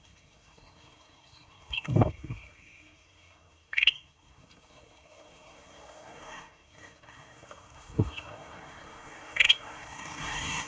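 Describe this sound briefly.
Ruby-throated bulbul (kutilang emas) in a cage giving short, sharp chirps.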